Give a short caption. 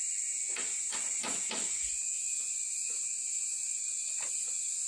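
Hand-tool work: groups of three to five sharp strikes in quick succession.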